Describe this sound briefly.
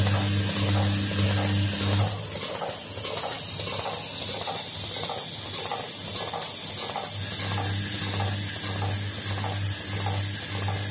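Automatic terminal-lug brazing machine running.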